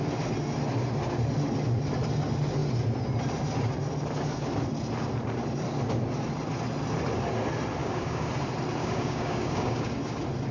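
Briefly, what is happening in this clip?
Small tourist train heard from inside its carriage, running steadily along the track: a continuous rattle of wheels and carriage over a low hum.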